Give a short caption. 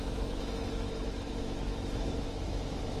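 Motorcycle engine running steadily at cruising speed, with wind rushing over the rider's microphone.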